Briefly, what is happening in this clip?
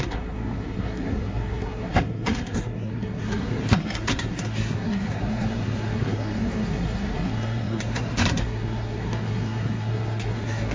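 Case IH loader tractor's engine running steadily, heard from inside the cab, as the tractor drives over a dirt farm lane. Scattered clicks and clunks from the cab and loader sound over the drone.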